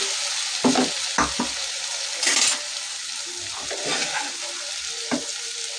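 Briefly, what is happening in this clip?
Chappan kaddu and onion sabzi sizzling in a nonstick kadai just after the gas has been turned off, the sizzle slowly dying down. A wooden spatula scrapes and knocks against the pan several times as the vegetables are stirred and scooped out to serve.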